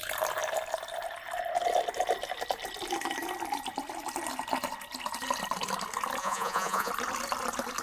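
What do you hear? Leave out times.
Tap water running and splashing into a metal basin as hands rinse and rub a fish.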